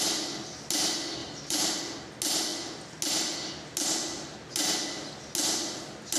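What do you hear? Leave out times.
Hand hammer striking a handled fuller held on a horseshoe on the anvil, driving the nail crease into the shoe.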